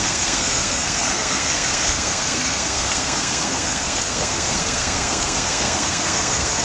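Light rain falling, a steady even hiss.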